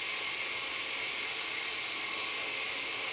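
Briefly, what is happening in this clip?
Large horizontal band sawmill running, its blade cutting through a huge log with a steady high-pitched hiss.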